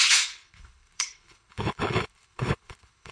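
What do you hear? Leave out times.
A 1911 pistol's ambidextrous thumb safety and other controls clicking as the gun is gripped and worked: about a dozen sharp metallic clicks at irregular intervals, some in close pairs. The safety is being pushed on by the pressure of the hand in a high grip.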